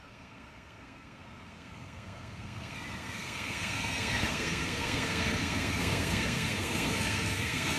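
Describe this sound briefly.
Two Sydney double-deck electric trains going by one after another, each swelling up and fading: a steady motor whine over the rumble of wheels on rail, with a run of sharp clicks as the first passes.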